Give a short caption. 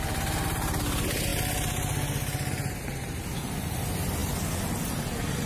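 Engine and road noise heard from a small motor vehicle moving through traffic.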